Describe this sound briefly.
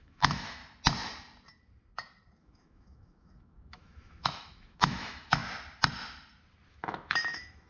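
Hammer blows on a steel pipe drift, about nine sharp metallic strikes in uneven groups, each with a short ring, driving a seized clutch thrust bearing off its carrier.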